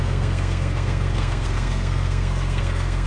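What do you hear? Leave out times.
Diesel farm machinery running: a tractor with a Trioliet vertical feed mixer and a Kubota skid steer loader.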